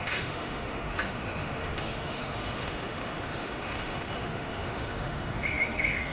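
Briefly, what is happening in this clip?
Small birds chirping in short, quick bursts of rising and falling notes, repeated several times over a steady background.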